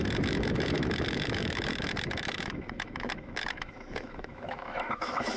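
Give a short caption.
Steady loud rushing of wind and tyre rumble picked up by a handlebar-mounted camera as a mountain bike rolls down a dirt trail.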